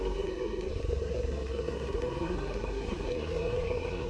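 2019 Suzuki SV650's 645 cc V-twin engine running steadily at low revs as the motorcycle is trail-braked into a corner, over a constant low rumble. The engine pitch rises slightly near the end.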